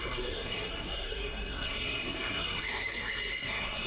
Changhua Station, Changhua City - At the station platform
At the station platform, The train passes by, Station Message Broadcast, Train arrives and leaves